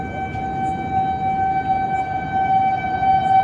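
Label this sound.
passing train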